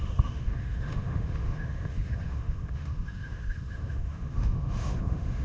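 Small fishing boat's engine running steadily, with wind rumbling on the microphone.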